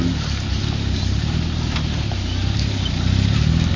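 Small 4x4's engine running at low revs under load as it crawls up a steep dirt slope, getting a little louder near the end.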